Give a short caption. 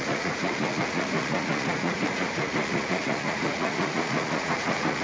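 Vibrating pan feeder running under a load of crushed stone: a loud, steady, fast rattle of rock shaking and sliding on the steel pan.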